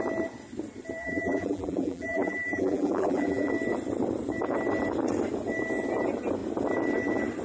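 Warning beeper on the lifting crane sounding a two-pitched beep about once a second, over the steady rumble and clatter of the crane machinery as it takes up the weight of the enclosed lifeboat.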